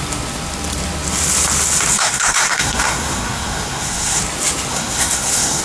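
Thin plastic film crinkling as it is handled and stretched over a seed cup, a loud run of crackles about two seconds in, then softer crinkling.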